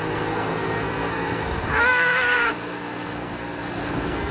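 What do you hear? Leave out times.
Kazuma 50cc kids' ATV engine running under way.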